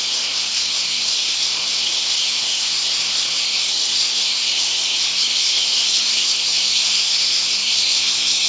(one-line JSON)
{"title": "Kameyacho (Kojinguchidori), Kamigyo Ward, Kyoto, Kyoto Prefecture, Japan - Cicadas at Kamogawa Park", "date": "2013-08-15 10:02:00", "description": "Cicadas at Kamogawa Park (鴨川公園) in Kyoto, Japan, on a hot August morning. Traffic noise was less than normal, but still pretty loud. Recorded with an Olympus LS-10 recorder (built-in mics).", "latitude": "35.02", "longitude": "135.77", "altitude": "50", "timezone": "Asia/Tokyo"}